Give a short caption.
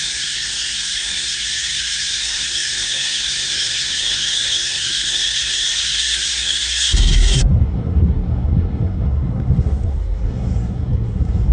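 A steady, high-pitched insect drone among trees.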